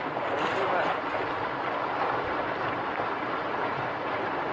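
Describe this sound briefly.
Steady rushing of flowing stream water close to the microphone.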